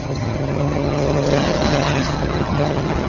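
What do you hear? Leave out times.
Honda Africa Twin parallel-twin motorcycle riding along.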